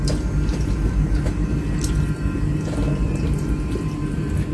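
Chopsticks stirring spaghetti in a ceramic bowl, with a few light clicks of the sticks against the bowl over a faint steady low hum.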